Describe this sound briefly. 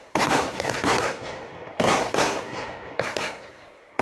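Nico "Magic Djinn" 16-shot, 15 mm consumer fireworks battery firing.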